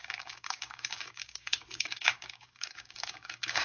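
Foil wrapper of a Pokémon booster pack crinkling and tearing as it is pulled open by hand, a quick run of irregular crackles.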